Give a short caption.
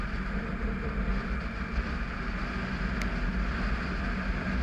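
Triumph Tiger 955i's three-cylinder engine running steadily at cruising speed, with wind noise on the microphone.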